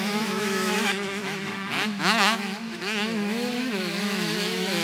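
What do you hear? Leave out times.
125cc two-stroke motocross bike engines racing, their pitch sweeping up and down over and over as riders rev, shift and back off, often several bikes overlapping.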